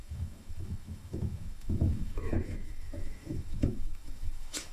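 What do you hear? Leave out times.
A man's voice, low and indistinct, in a small room.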